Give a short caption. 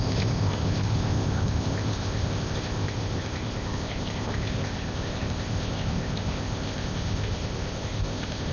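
Pool water trickling and lapping, with faint small splashes from two juvenile mallards dabbling at the surface, over a steady low hum.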